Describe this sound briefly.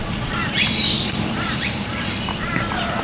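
Birds chirping in short, scattered calls over a steady high insect drone.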